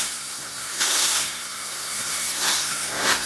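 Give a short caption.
NSWGR D59 class steam locomotive 5917 moving slowly off, with steam hissing from beside its cylinders.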